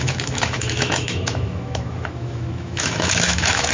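Small clicks and plastic rustling as jewellery and its clear plastic packets are handled, with a brief lull in the middle.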